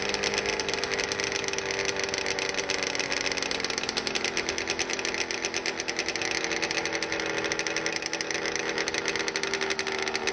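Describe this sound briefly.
Quad's engine running through its aftermarket FMF exhaust.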